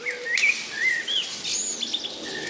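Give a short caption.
Garden birdsong: a dove cooing in short, low, repeated notes.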